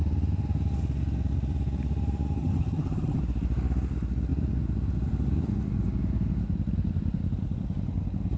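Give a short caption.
Kawasaki Ninja 250FI's parallel-twin engine running steadily as the bike rolls slowly.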